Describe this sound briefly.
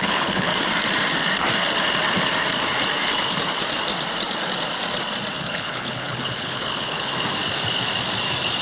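G-scale model locomotive hauling log wagons along garden track: a steady mechanical rattle and hiss with fine ticking from the wheels on the rails.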